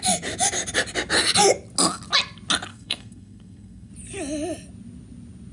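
A person forcing burps: a run of short, cough-like bursts over the first three seconds, then one short wavering burp about four and a half seconds in.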